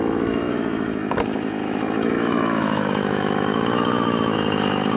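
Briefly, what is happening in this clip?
Husqvarna 445 two-stroke chainsaw at full throttle cutting down through a firewood log, its pitch sagging a little under the load.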